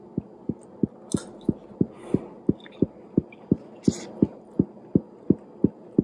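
Soft low thumps repeating steadily about three times a second, with a few brief scrapes and clicks of a plastic spoon in a foam takeout container.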